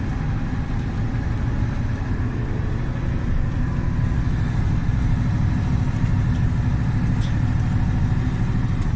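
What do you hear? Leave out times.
Heavy truck's diesel engine running steadily under way, heard from inside the cab.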